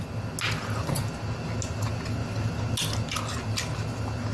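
Close-miked eating sounds: scattered sharp clicks and smacks of chewing and a fork working a plate of green beans, with a quick cluster of clicks past the middle, over a low steady hum.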